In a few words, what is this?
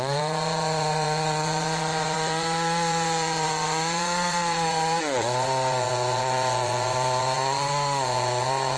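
chainsaw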